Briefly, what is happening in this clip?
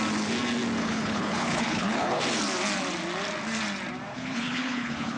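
Historic sports racing cars passing one after another under power: big Can-Am V8s mixed with smaller two-litre racing engines. Each engine note drops in pitch as its car goes by.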